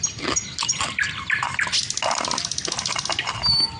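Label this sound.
bird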